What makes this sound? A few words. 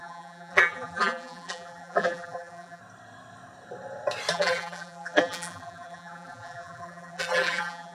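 spoon and pot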